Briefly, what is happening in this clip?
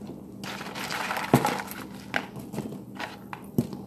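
Brittle blocks of dry instant ramen noodles being handled and set into a pan of water, with dry crinkling and crunching and light knocks.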